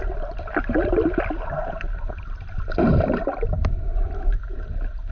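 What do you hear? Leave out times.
Water sloshing and gurgling picked up by a camera at and under the sea surface, over a steady low rumble and hum, with sharp knocks every so often.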